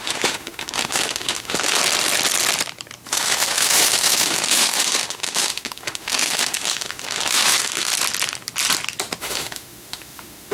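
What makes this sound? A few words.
plastic bag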